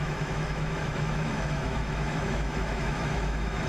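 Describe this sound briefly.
Steady in-flight cockpit noise of an F-16D fighter jet, a continuous rush of jet engine and airflow.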